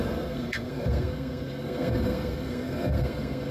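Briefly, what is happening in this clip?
Replacement windshield wiper motor on a Dodge Dart running under test with the wiper linkage reconnected.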